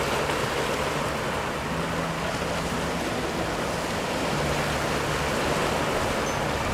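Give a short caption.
Sea waves washing and breaking over low rocks on the shore, a steady rushing surf.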